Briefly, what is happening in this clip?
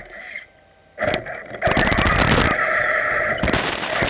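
Remote-control 4x4 truck driving, heard through a camera mounted on the truck itself: a loud motor whine with gear and chassis rattle over concrete.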